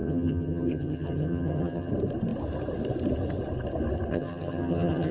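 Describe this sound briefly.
Muffled underwater rumble of moving water heard through a diving camera.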